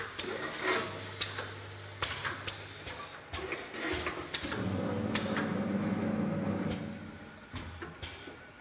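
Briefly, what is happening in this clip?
Packaging-line machinery running: a linear weigher, can filler and can seaming machine clicking and clattering with frequent sharp knocks of plastic cans and mechanisms.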